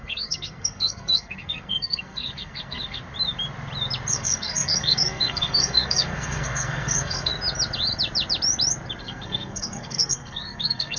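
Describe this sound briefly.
White-eye (pleci) singing a long, fast run of high chirps and twitters.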